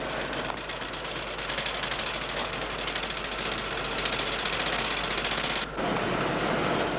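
Motorcycle with sidecar running fast with a rapid, even engine rattle. About six seconds in it gives way abruptly to a lower, steadier engine-and-road rumble heard inside a car's cabin.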